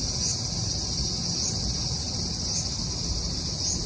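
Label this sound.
insects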